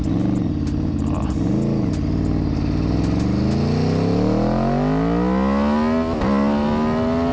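Aprilia Tuono V4 motorcycle's V4 engine accelerating hard. The revs waver at first as the throttle is eased on and off, then the pitch rises steadily for about four seconds. Two upshifts follow near the end, each dropping the pitch before it climbs again.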